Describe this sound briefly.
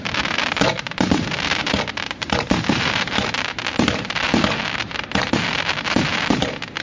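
A 36-shot colour crackling firework cake firing in quick succession.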